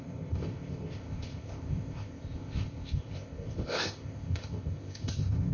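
A person eating by hand at close range: chewing and small clicks of food and dishes over a steady low hum, with a short noisy burst about four seconds in and heavier handling noise near the end.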